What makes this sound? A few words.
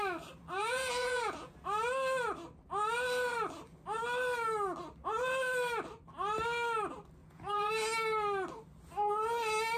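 baby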